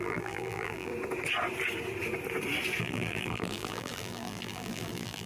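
Young macaques scampering and tussling on dry leaf litter: light pattering and rustling with scattered clicks, and one sharp knock a little past halfway through.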